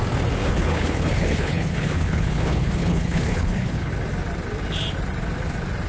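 Diesel tractor engines running close by as tractors towing loaded trolleys pass, amid motorcycle and road traffic noise. A short high beep sounds about four and a half seconds in.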